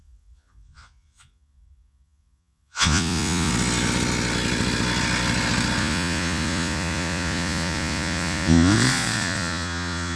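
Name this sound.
brush cutter engine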